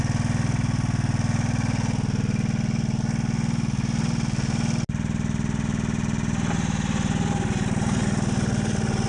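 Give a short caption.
Small engine of a ride-on backyard-railway locomotive running steadily as it hauls along snow-covered track.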